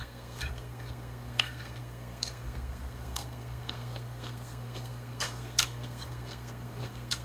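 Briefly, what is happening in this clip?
A person chewing a mouthful of steamed broccoli close to the microphone, with scattered sharp mouth clicks and smacks. A steady low hum runs underneath.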